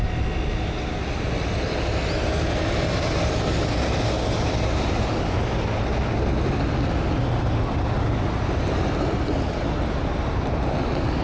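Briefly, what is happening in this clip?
City road traffic.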